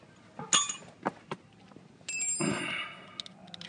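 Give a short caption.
Metal clinking.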